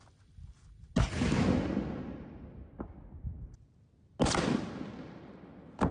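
Black powder robinet-style cannon firing bar shot: a loud boom with a long fading echo. After a cut, the shot is heard again from the target end, another boom with a fading echo, followed by a shorter, sharper crack about a second and a half later.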